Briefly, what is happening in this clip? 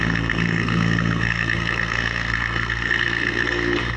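Motorcycle engine running while riding at highway speed.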